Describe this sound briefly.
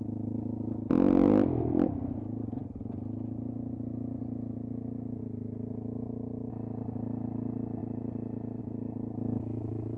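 Dirt bike engine heard up close from the rider's camera, revving up and down in repeated rising and falling sweeps while riding.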